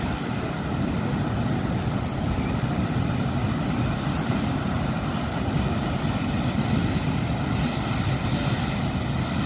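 Wind rumbling and buffeting on the microphone over the steady wash of sea waves breaking on rocks.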